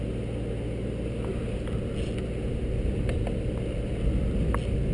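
A boat's outboard motor running steadily at an even speed, with a few faint clicks over it.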